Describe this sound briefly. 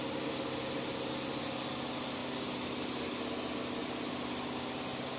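Cable-making factory machinery running steadily: a continuous hum of several held tones under a high hiss.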